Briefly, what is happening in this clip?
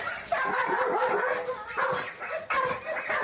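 Young hunting dog baying at a wild boar: rapid, unbroken barking.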